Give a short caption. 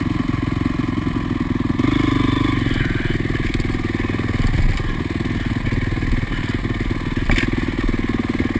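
2005 Honda CRF450 dirt bike's single-cylinder four-stroke engine running steadily as the bike rides a rutted dirt trail, with a few sharp knocks and clatter from the rough ground.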